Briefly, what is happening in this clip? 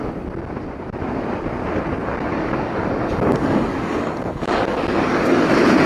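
Wind buffeting the microphone while riding fast down a groomed ski slope, over the hiss and scrape of a snowboard sliding on packed snow.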